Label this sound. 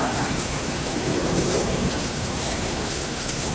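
laptop parts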